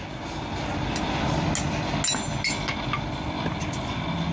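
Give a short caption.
Scattered sharp metal clinks, some briefly ringing, as blacksmith's tongs and hammers are handled at the anvil around a freshly forged leaf-spring steel axe head.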